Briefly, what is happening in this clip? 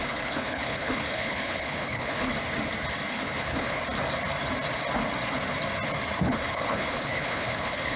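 Maytag Commercial Technology front-load washer (MHW5630HW) running its wash cycle, the drum tumbling a load of plushies.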